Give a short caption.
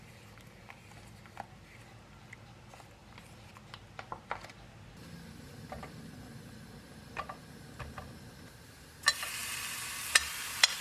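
Bone-in beef short ribs (LA galbi) sizzling loudly as they fry in a pan, with sharp clicks of tongs turning them.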